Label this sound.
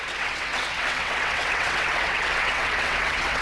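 audience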